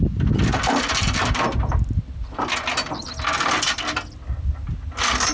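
Steel tie-down chain rattling and clinking against the trailer and machine in several bursts as it is pulled and handled to chain down a loaded skidder.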